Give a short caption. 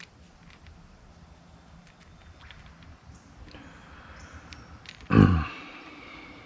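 Small birds chirping over quiet creek ambience.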